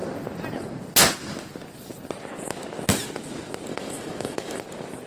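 Aerial fireworks going off: a loud bang about a second in and another about two seconds later, over continual crackling and popping.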